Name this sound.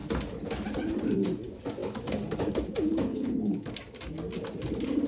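pigeon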